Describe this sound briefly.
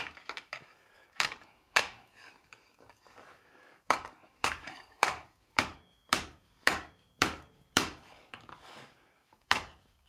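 Hand hammer striking hot, fold-formed sheet steel on an anvil.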